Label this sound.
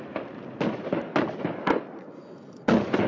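fireworks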